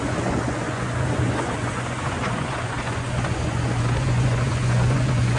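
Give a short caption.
Outboard motor of an inflatable powerboat running steadily at speed, a low, even engine hum under the loud rush of wind and water.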